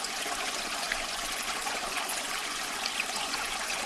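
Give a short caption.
Steady trickling, running water of an aquarium tank's circulation, an even hiss with no distinct splashes or knocks.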